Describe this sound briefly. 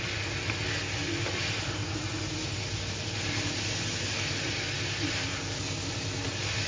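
Diced potatoes and vegetables sizzling in a wok as they are stirred with a wooden spatula.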